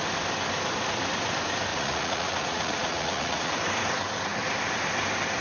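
Truck engine idling steadily with the air conditioning running.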